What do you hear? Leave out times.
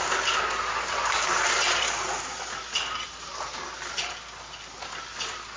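Small Aurora slot car running laps of a plastic oval track, its tiny electric motor whirring.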